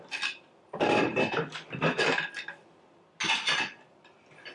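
Metal tube legs of a Husky portable workbench being popped out of their storage clips in the plastic top and set down. They clatter and clink against each other and the plastic frame in several short bursts with brief metallic ringing.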